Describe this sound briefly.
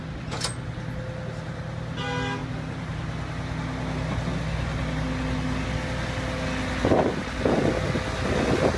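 Diesel engine of a garbage compactor truck idling steadily.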